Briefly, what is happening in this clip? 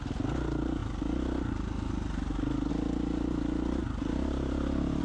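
KTM 350 EXC-F dirt bike's single-cylinder four-stroke engine running under throttle on a trail ride, its revs rising and falling as the rider works through the single-track.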